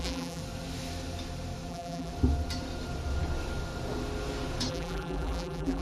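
Metal spatula stirring and scraping black chana around a metal pan, with a low thump about two seconds in and two sharp clinks against the pan, over a steady low rumble.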